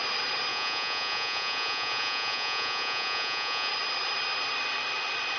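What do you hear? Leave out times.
Homemade turbojet engine starting up.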